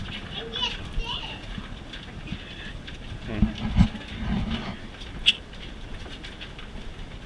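Indistinct chatter of a small group walking single file, with a few low thuds about halfway through and a single sharp click about five seconds in.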